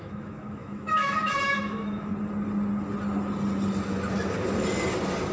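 Street traffic: a vehicle horn honks twice, once about a second in and again near the end, each honk under a second. Beneath it runs a steady low hum and a swelling rush of passing vehicles.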